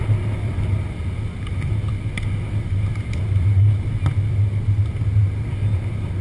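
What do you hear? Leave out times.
Wind buffeting the microphone, a steady low rumble, with a few sharp smacks of a volleyball being hit.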